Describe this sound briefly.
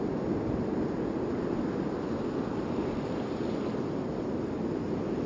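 Steady low rumble of wind buffeting the camera microphone, mixed with the wash of surf breaking on the beach.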